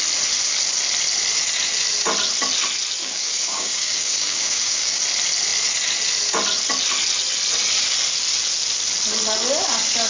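Stuffed pointed gourds (potol) shallow-frying in oil in an iron kadai on a low flame, with a steady sizzle. A metal spatula clicks and scrapes against the pan a few times as the gourds are turned, with a brief squeaky scrape near the end.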